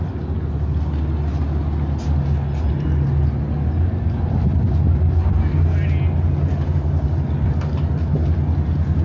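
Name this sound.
engine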